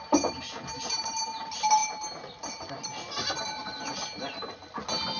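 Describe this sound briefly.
Goats bleating in a wooden pen.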